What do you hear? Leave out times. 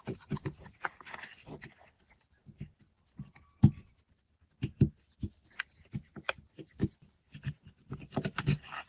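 A thin metal pick scraping and prying an old paper speaker cone and its spider loose from the speaker basket: irregular scratching and crackling with small clicks, and a few sharper clicks.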